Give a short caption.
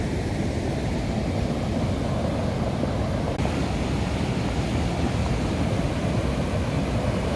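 Muddy river water pouring over the crest of a small check-dam weir and churning into white foam below: a steady, loud rush of falling water.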